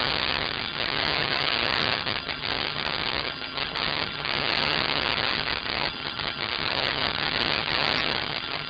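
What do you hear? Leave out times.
Loud, steady static hiss that covers everything else, with no change in level.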